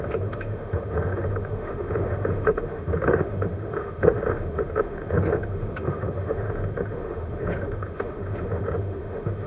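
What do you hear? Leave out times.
Manual wheelchair with a FreeWheel front wheel rolling along asphalt.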